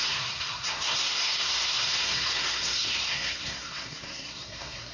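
Spoonfuls of grated-yuca dough for nuéganos going into hot oil in a frying pan and sizzling. The sizzle starts suddenly just after the start, is loudest about a second in, then slowly dies down.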